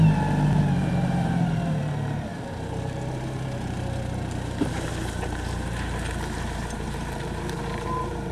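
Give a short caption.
Samsung SF20D diesel forklift engine running.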